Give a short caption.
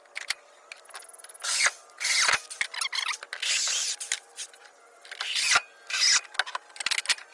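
Power drill driving screws into wooden deck boards in repeated short bursts, with a few sharp knocks of boards being set in place between them.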